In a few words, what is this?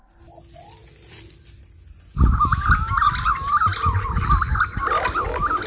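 birds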